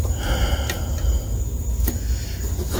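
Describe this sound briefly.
A few small, sharp clicks of hands working the buttons and plug leads of a solar charge controller, over a low steady hum.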